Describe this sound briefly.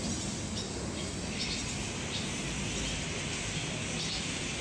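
Swallows, fledglings and adults, giving short scattered chirps over a steady background rumble.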